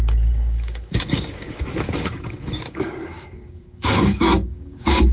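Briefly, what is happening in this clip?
Tools and gear being handled.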